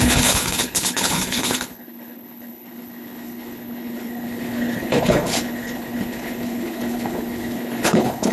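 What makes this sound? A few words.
welder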